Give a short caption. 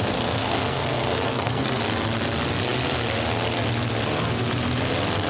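Engines of several compact demolition-derby vans and pickups revving hard together, their pitches rising and falling continuously.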